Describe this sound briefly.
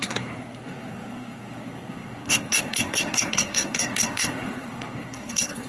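Stone Clovis point being knapped by hand.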